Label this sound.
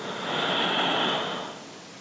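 breathing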